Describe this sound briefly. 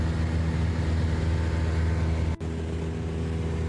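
Small propeller airplane's engine droning loudly and steadily, heard from inside the cabin as a deep even hum with overtones.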